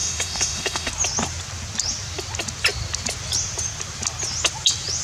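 High-pitched chirping calls, each a quick dip and rise in pitch, repeating about once a second, over scattered sharp clicks and a low steady rumble. A louder click comes near the end.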